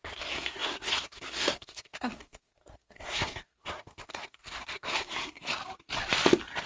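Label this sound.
diaper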